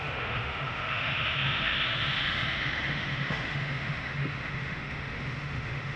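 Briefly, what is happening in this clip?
HO scale model freight train, a diesel locomotive and its cars, rolling past on the track.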